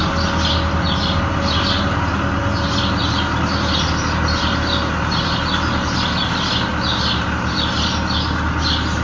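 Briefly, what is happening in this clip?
Fiat 766 DT tractor's diesel engine running steadily while it drives its O.S.M.A. arm mower, a constant low drone.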